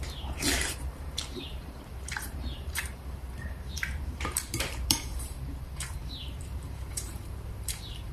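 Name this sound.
cutlery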